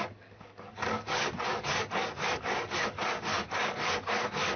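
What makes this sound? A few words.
handsaw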